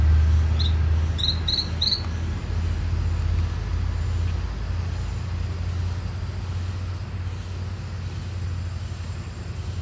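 A steady low rumble, loudest at the start and slowly fading, with four short high chirps about a second in.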